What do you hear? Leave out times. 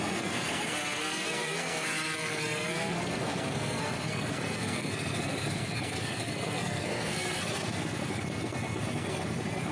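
Drag bike motorcycle engines running loud and steady.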